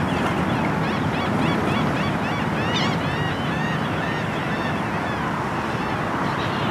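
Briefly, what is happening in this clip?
A flock of birds calling continuously, many short arched calls overlapping one another, over a steady wash of background noise.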